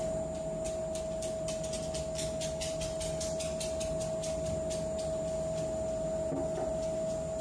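A rapid run of light clicks, several a second, from about half a second in until about four and a half seconds in, as a computer mouse is worked, over a steady high-pitched whine.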